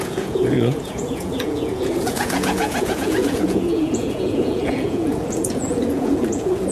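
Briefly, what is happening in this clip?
A loft full of domestic pigeons cooing, many overlapping coos running on without a break.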